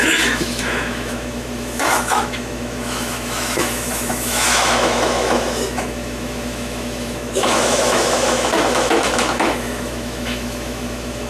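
A rubber balloon being blown up by mouth: long puffs of breath rushing into it, with a few sharp clicks from the rubber being handled in the first half.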